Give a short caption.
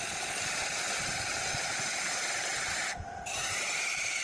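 Wood lathe running with a steady motor whine while a turning chisel cuts and scrapes the spinning segmented wood blank, in irregular spells of hissing cutting noise.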